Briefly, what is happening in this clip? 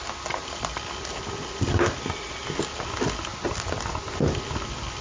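Pet chinchillas moving about in their cage: faint, scattered small taps and scuffles.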